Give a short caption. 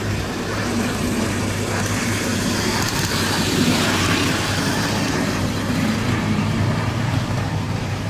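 Bachmann OO gauge Wickham Type 27 trolley model running past on the track.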